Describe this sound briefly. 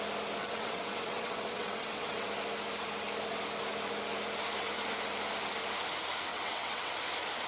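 Tour boat's engine running with a steady drone, under a broad rush of wind and water that shifts abruptly in level a few times.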